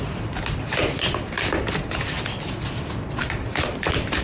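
A deck of oracle cards being shuffled by hand: a run of short, irregular soft card slaps and rustles.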